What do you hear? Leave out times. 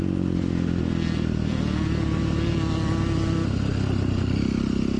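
Single-cylinder enduro motorcycle engine heard close up, running under load.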